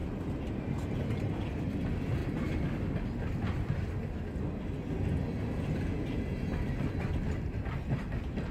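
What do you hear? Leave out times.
Freight train of covered hopper cars rolling past, a steady low rumble of steel wheels on rail with occasional clicks and clacks as wheels cross rail joints.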